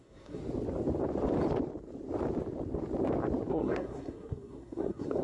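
Wind buffeting a phone microphone in a snowstorm, rising and falling in gusts, with rustling and crunching as someone trudges through deep snow.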